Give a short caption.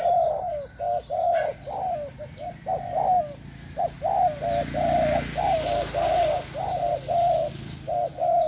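Spotted dove cooing over and over, phrase after phrase with only short breaks.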